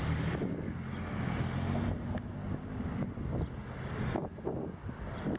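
A motor engine runs with a steady low hum for the first half, then drops away. Wind buffets the microphone.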